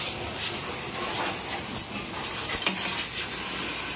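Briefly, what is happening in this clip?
Pressure-washer water jet hissing steadily as it sprays the inside of an island freezer.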